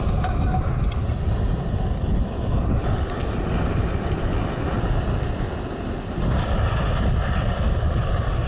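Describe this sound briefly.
Wind buffeting the microphone in a heavy low rumble.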